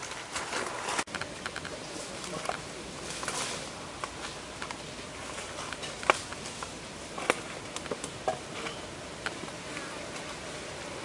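Footsteps and movement on dry forest leaf litter and twigs: soft rustles with scattered sharp little clicks and snaps.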